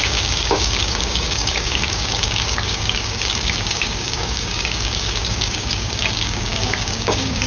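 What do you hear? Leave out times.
Tofu cubes deep-frying in hot oil in a pan: a steady sizzle, with scattered clicks and pops as a metal spatula stirs them.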